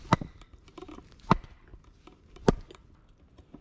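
Three sharp chopping blows of a blade into the hard wood of a small tree trunk, about one every 1.2 seconds.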